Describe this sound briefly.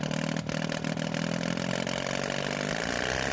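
A KB-2 gyrocopter's McCulloch flat-four two-stroke engine runs with the propeller turning, its speed rising and falling.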